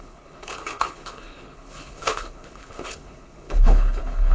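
Trading-card packaging and cards being handled: a few light clicks and rustles, then a dull low thump with a rumble near the end, the loudest sound.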